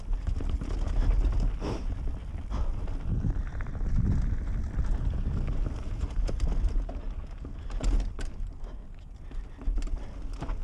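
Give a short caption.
Mountain bike riding fast down a rocky, rooty dirt trail: wind rumbling over the action camera's microphone, with tyres crunching over dirt and stones and the bike rattling and knocking over rocks and roots.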